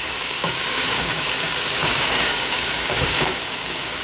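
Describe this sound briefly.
Broccoli florets sizzling loudly in hot oil in a stainless steel wok as they are added and tossed with a wooden spoon.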